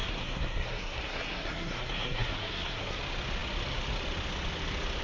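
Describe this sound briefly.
Car engines idling in a queue of slow traffic: a steady low engine hum over an even wash of street noise.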